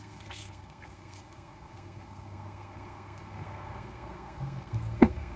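A quiet pause between speakers: faint outdoor ambience with a low steady hum, and one soft knock about five seconds in.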